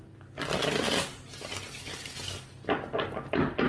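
A tarot deck being shuffled by hand: a soft rustle of cards sliding about half a second in, then a quick run of sharp card slaps and clicks near the end.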